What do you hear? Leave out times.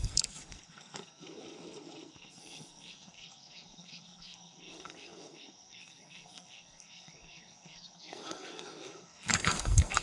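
Steady high-pitched insect drone with many small chirps over quiet riverside ambience.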